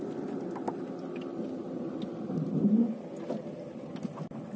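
Small fishing boat's motor running steadily with a low hum, swelling briefly louder about two and a half seconds in, with faint ticks over it.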